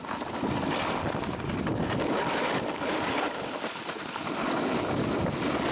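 Wind rushing over the camera microphone while skiing downhill, mixed with the hiss and scrape of skis sliding over packed snow, swelling in short surges about once a second.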